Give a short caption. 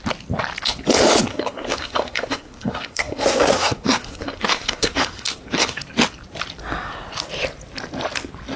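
A person eating mala tang noodles close to the microphone.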